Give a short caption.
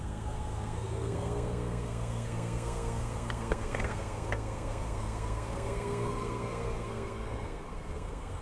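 Motor scooter running on the move, its engine note rising and falling in pitch with the throttle over a steady low rumble.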